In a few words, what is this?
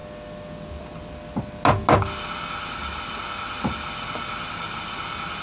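model train sound unit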